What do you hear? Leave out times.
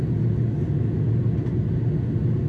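Steady low cabin rumble of a Boeing 787-8 Dreamliner in flight, the engine and airflow noise heard from a window seat, even and unchanging throughout.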